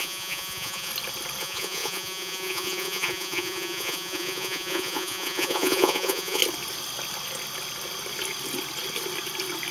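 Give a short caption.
Thin stream of tap water running from a bathroom faucet into a sink, falling onto a cat's paws and fur.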